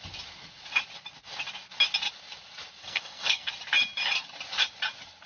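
Gloved hands rummaging through plastic bags of discarded household items: plastic rustling and crinkling, with many quick clicks and light clinks of the things inside.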